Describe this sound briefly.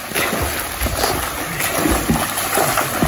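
Pool water splashing under a swimmer doing front crawl, his arm strokes and kicking feet making a steady, uneven splashing.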